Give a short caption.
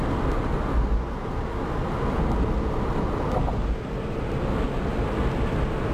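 A car driving on a road, with steady engine and road noise and a deep rumble underneath.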